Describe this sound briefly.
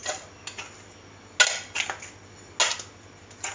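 Ice cubes clinking as they drop one by one into a stainless-steel mixer-grinder jar, with about a dozen sharp clinks at uneven intervals.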